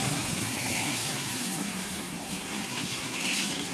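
A motorcycle engine running as it passes close by, fading after about a second and a half and leaving a steady hiss of traffic on a wet road.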